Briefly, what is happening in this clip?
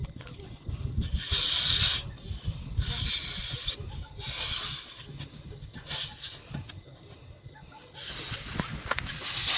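A person blowing breaths into the valve of an inflatable pillow: several hissing exhales.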